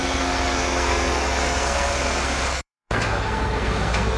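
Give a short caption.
Steady motor rumble over outdoor noise.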